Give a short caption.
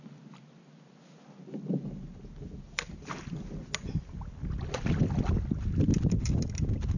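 Wind rumbling on the microphone and water around a kayak, with a run of sharp clicks and knocks from gear being handled on board.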